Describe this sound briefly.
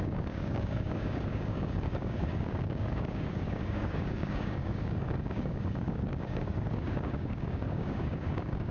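Loud, steady wind noise buffeting an action camera's microphone on a Honda Forza 350 scooter riding at speed, with the scooter's engine and road noise underneath.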